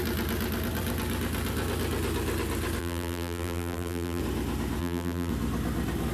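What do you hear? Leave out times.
A dirt late model race car's V8 engine, built by Wall-to-Wall Racing Engines, just fired up and idling.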